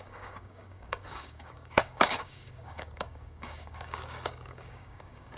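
Cardboard retail box being opened by hand at its end tab: scattered small clicks, taps and scrapes of paperboard as fingers pry the flap loose, the sharpest pair about two seconds in.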